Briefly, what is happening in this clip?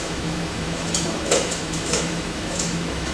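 Small clicks and rustles of hands handling wires and the connections of a halogen bulb on a sheet-metal box.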